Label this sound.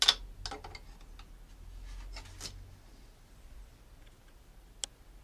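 hand tool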